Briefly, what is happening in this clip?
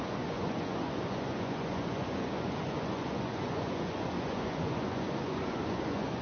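River water rushing steadily over rocks in a shallow rapid, a constant even roar of flowing water.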